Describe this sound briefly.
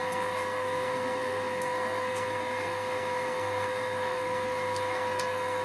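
Steady electrical hum-whine with two held tones, one pitched an octave above the other, over a faint even hiss, with a few faint clicks.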